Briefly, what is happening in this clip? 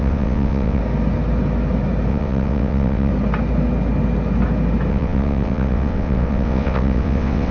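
Hidromek backhoe loader's diesel engine running steadily as the bucket digs in a muddy pond, with a few faint knocks now and then.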